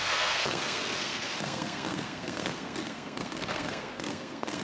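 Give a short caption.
Aerial fireworks display by the Fratelli Pannella pyrotechnic firm.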